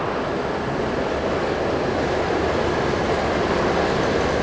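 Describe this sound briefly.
Trams running on street track, a steady rolling noise of steel wheels on rails. First an SGP E1 motor car with its C3 trailer pulls away.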